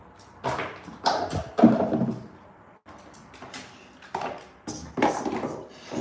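A dog handling its toys on a tiled floor: a string of irregular knocks, scuffs and clatters, starting about half a second in.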